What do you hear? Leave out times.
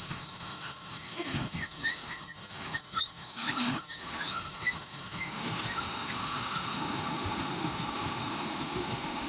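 Miniature ride-on park railway train running along its narrow-gauge track, heard from aboard the cars: a steady rumble of the wheels on the rails.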